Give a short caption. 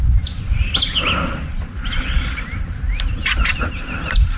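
Birds calling in short chirps, several times.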